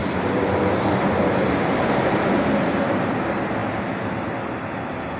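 Steady hum and rushing noise of running machinery, swelling slightly about half a second in, then easing off.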